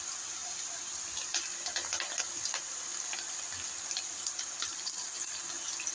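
Oil sizzling in a pan of frying onions and peanuts, a steady faint hiss, with scattered light crackles and rustles as a heap of fresh amaranth leaves is dropped in.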